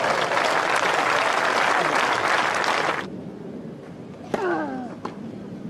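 Crowd applause after a point, cut off abruptly about three seconds in. About a second later comes one sharp crack of a tennis racket striking the ball on the serve, followed at once by a short falling grunt.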